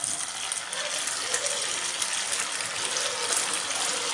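Battered cauliflower deep-frying in hot sunflower oil: a steady hiss with fine crackling that grows a little louder about a second in as more pieces go into the oil.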